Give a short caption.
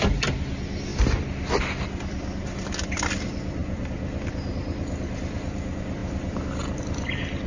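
Steady low hum of a car idling, with scattered knocks and bumps as a tabby cat clambers over a person in the seat.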